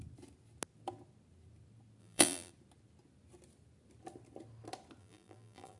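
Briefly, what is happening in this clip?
Handling noise on an old toy washing machine's painted metal housing: scattered light taps, clicks and scrapes from fingers.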